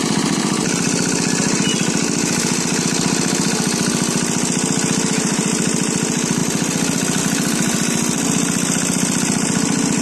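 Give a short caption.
An engine running steadily at an even speed, with no change in pitch or loudness.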